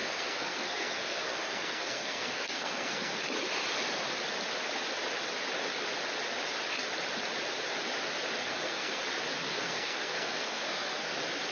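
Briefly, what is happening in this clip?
Shallow creek riffle running steadily.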